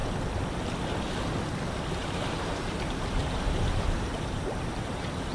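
Steady lakeside wind with water lapping at the shore, and a low rumble of wind on the microphone underneath.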